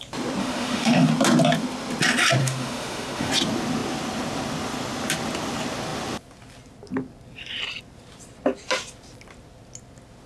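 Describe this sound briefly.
Kitchen work on tilefish heads: water sloshing and dripping as a head is dipped in a mesh strainer, in stretches of steady noise broken by scattered sharp clicks and knocks of handling.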